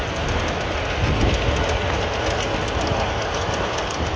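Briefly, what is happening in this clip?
G-scale model freight train rolling past, its wheels clicking steadily over the track.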